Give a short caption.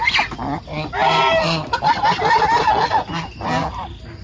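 Domestic geese honking repeatedly.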